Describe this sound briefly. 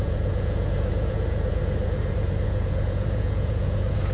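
Sportfishing boat's engines running steadily under way, a loud low drone mixed with the rush of water from the wake.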